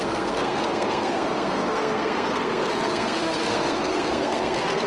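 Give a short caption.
A pack of pavement late model race cars' V8 engines running at speed around a short oval, a steady, unbroken engine drone with no single car standing out.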